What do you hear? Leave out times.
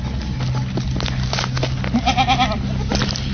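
A flock of goats bleating as it is driven along: a few separate bleats, some high and thin.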